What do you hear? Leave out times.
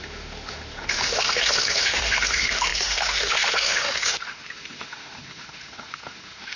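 Spring water pouring from the metal spout of a stone fountain into its stone trough, splashing over a hand held in the stream.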